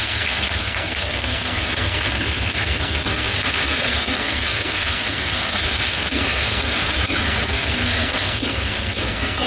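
Chopped onion sizzling in hot oil with fried garlic in a kadai (wok), the sizzle starting suddenly as the onion goes in and holding steady while it is stirred with a spatula. A few sharp scrapes of the spatula against the pan near the end.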